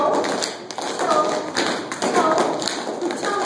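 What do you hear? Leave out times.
Children's tap shoes clicking on a hard floor in irregular, overlapping taps from several dancers, with voices talking throughout.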